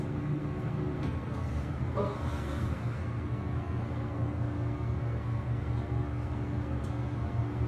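Hydraulic elevator car travelling up one floor: a steady low hum of the running pump and car ride, which grows stronger about two and a half seconds in.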